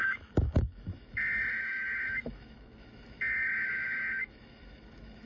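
Emergency Alert System SAME header data tones from a Motorola two-way radio's speaker: three harsh, buzzing bursts, each about a second long and about a second apart, the first already under way. They mark the start of a National Weather Service warning broadcast. Two sharp knocks from the radio being handled come about half a second in.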